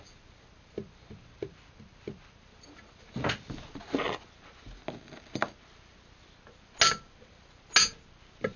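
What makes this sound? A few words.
hammer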